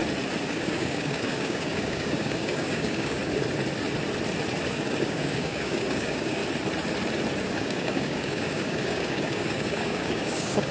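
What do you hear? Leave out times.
Water pouring steadily over a small concrete weir and churning into the pool below.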